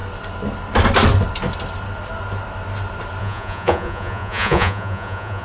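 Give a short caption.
Several short knocks of a plastic dough plate being handled and tipped over a tray on a wooden workbench.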